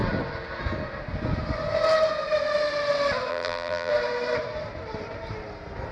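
A Formula One car's 2.4-litre V8 engine screaming at high revs on the circuit. Its pitch drops suddenly twice, a little past three seconds and again past four and a half, and it grows quieter near the end.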